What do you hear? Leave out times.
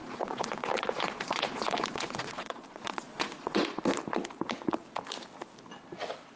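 A silicone spatula folding cream in a glass mixing bowl: soft rubbing and scraping against the glass with sharp taps.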